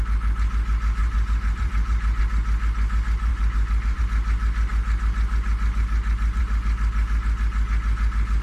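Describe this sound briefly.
1989 Chevrolet G20 van's 6.2-litre diesel V8 idling steadily with an even pulsing beat, heard from beneath the van. The engine is running on a newly replaced fuel transfer pump and a freshly bled fuel system after standing for a year.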